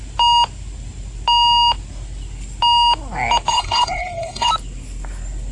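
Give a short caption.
Minelab Go-Find 44 metal detector sounding its target tones as the coil sweeps: a string of short beeps at one pitch.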